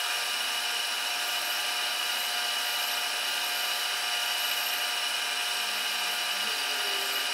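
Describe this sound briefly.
Milling machine spindle running steadily with an end mill, a steady multi-tone whine.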